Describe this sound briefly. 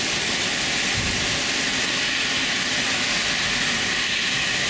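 Heavy storm downpour hissing steadily, swelling a few times.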